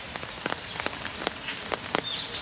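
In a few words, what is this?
rain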